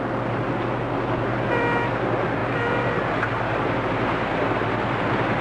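Steady rush of wind and sea with a low hum in the first half, and short horn toots about two and three seconds in.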